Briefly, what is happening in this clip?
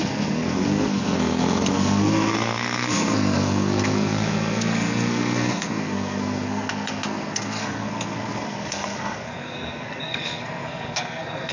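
Street traffic with a motor vehicle's engine humming steadily.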